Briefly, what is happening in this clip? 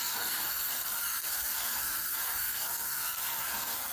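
Aerosol cleaner can spraying onto a diesel engine's throttle body.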